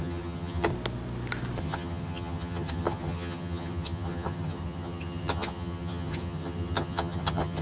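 Small, irregular clicks and ticks of a hobby knife blade and fingertips picking at adhesive tape on a laptop LCD panel's display connector, over a faint steady hum.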